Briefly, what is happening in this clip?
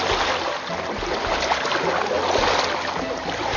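Double-bladed kayak paddle dipping and splashing in shallow water, stroke after stroke, as an inflatable SUP board is paddled away, with water lapping around its hull.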